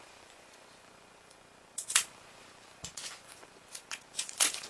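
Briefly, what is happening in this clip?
Clear plastic shrink-wrap film on a small cardboard box crinkling as hands handle it.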